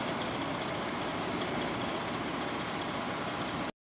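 Fire truck's diesel engine idling with a steady, even drone, cutting off abruptly near the end.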